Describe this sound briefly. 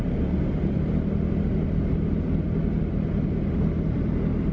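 Steady engine hum and road noise heard from inside an SUV's cabin as it drives slowly through city traffic.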